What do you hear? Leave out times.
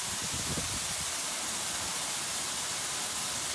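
Ryko SoftGloss Maxx 3 automatic car wash spraying water over a car in touch-free mode: a steady, even hiss.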